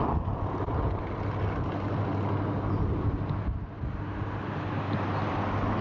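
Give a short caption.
Wind gusting against a camcorder's microphone, with uneven low rumbling buffets.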